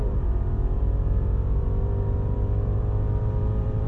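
BMW 330e xDrive Touring's 2.0-litre turbocharged four-cylinder petrol engine under hard acceleration in hybrid mode, heard from inside the cabin over a heavy low road rumble. The 8-speed automatic shifts up about a quarter second in, the engine note drops, then it climbs steadily in pitch again.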